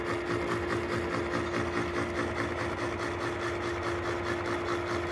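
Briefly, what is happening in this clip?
Milling machine running with a disc gear cutter cutting a tooth space into a duralumin spur-gear blank: a steady machine hum and tone with rapid, even ticking of the cutter teeth biting the aluminium.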